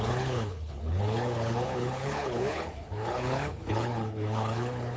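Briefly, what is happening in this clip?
Engine of a lifted mud truck revving hard, its pitch rising and falling over and over as the big tires spin and fling mud, with frequent brief drops as the throttle lets off.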